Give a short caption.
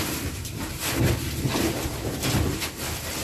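Scattered rustles and light knocks as a woven plastic sack is handled and opened by hand.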